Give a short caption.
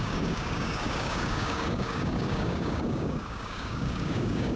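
Wind buffeting the helmet camera's microphone, with mountain-bike tyres rolling on asphalt, while riding along a street.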